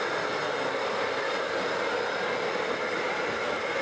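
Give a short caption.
7mm-scale model steam locomotive running along the layout track: a steady whirr of its electric motor and gearing with the running noise of wheels on rail, even and unbroken.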